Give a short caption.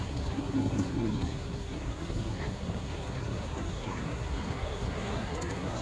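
Steady rushing white-noise track, heaviest in the low end.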